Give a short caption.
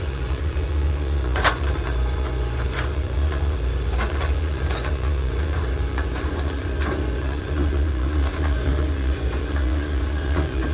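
Hydraulic excavators, a Komatsu nearest, running steadily as they dig a ditch through wet ground, with a low engine rumble. A few sharp knocks stand out.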